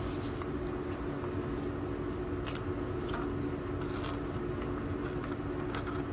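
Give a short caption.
Light clicks and taps of plastic toy cake pieces being handled and fitted together.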